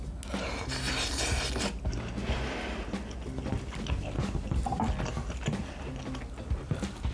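A person bites into a chunk of sausage from budae-jjigae (Korean army stew) and chews it, close to the microphone.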